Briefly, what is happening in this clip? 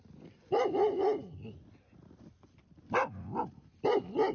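Alaskan husky sled dogs staked on a chain line barking in several separate bursts.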